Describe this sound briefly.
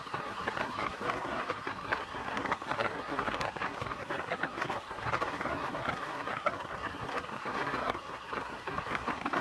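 Steady rushing noise of a moving electric-hauled passenger train heard from on board, wheels running on the rails mixed with wind buffeting the microphone.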